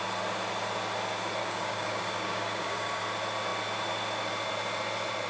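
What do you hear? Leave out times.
Old valve refacing machine running steadily, its grinding wheel cutting a Mopar 440 valve spun in the motorised chuck, with a steady whine over the grinding noise. The machine is set below 30 degrees, putting a back cut behind the 45-degree seat face to remove the ridge at the edge.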